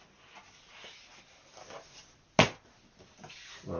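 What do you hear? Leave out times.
Large paper art prints rustling and sliding as they are lifted and shuffled by hand.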